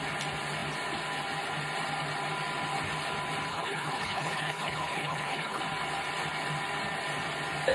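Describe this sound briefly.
Thermomix food processor running at speed six, blending cooked cauliflower and milk into a sauce.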